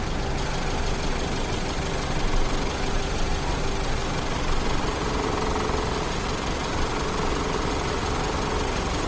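Suzuki SX4 car engine idling steadily, a little louder for a few seconds mid-way.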